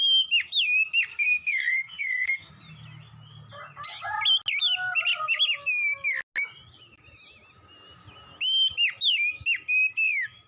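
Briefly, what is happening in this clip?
Oriental magpie-robin singing.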